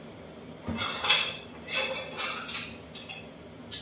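Metal kitchen utensils and cookware clinking and clattering at the stove: a run of sharp clinks with a brief metallic ring, the loudest about a second in and the last near the end.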